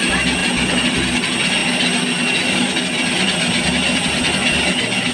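Jet airliner turbine noise on the apron: a loud, steady rush with high whistling tones over a low hum.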